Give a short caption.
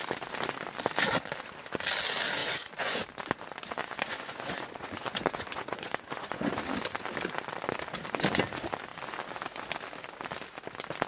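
Rain falling on the tent fabric and clear plastic window, heard from inside the tent as a dense crackle of drops.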